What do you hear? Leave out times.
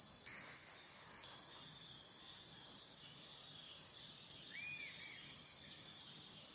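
Steady high-pitched insect chorus, a dense continuous chirring of crickets or similar insects.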